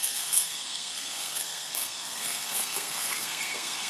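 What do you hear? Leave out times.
Forest ambience: a steady, insect-like hiss with scattered sharp clicks and a few faint short chirps.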